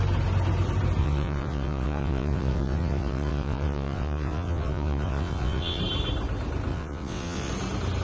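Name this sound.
crane engine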